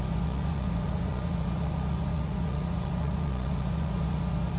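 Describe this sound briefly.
Generac 22 kW air-cooled standby generator's V-twin engine running steadily in its cool-down period after utility power returns.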